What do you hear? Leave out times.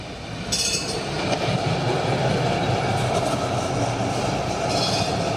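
Duewag articulated tram passing close by.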